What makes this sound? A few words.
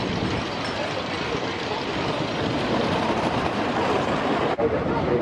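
roller coaster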